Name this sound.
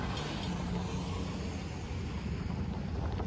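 crossing bell, cars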